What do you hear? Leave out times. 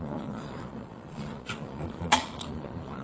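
Close-up eating sounds: cooked sea snails being picked from their shells with a toothpick and chewed.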